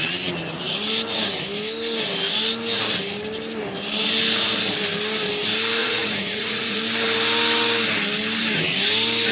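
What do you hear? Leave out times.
Electric angle grinder rigged as a grass trimmer with a rope cutting head, running at speed in long grass. Its whine dips in pitch again and again as the rope bites into the grass.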